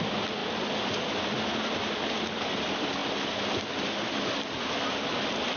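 Water splashing from several swimmers doing freestyle side by side: a steady, dense churning that sounds much like heavy rain.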